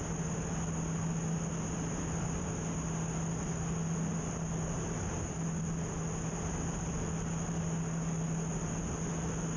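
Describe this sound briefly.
Single-engine propeller aircraft in cruise: a steady engine and propeller drone with one low hum, mixed with wind rushing over an outside-mounted microphone.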